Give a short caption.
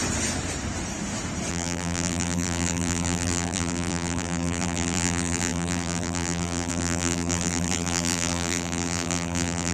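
Intermodal freight train of pocket wagons carrying road semi-trailers rolling past close by: a loud, steady rush and rumble of steel wheels on the rails.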